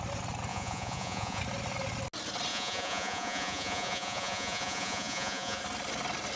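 An engine runs with a heavy low rumble. After an abrupt cut about one and a half seconds in, a homemade engine-driven circular sawmill rips along a log: the blade holds a steady whine over a hiss of cutting wood.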